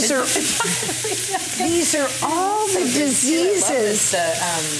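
Penne and vegetables sizzling in a hot cast-iron skillet while a wooden spatula stirs and tosses them, with many short squeaks rising and falling in pitch as the spatula scrapes through the pan.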